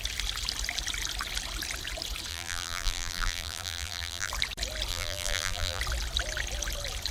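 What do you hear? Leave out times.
Stream water pouring over a low weir: a steady, unbroken rush and splash of falling water.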